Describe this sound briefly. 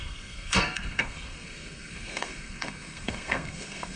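Scattered light clicks and knocks of cooking utensils and gear being handled, about ten in all.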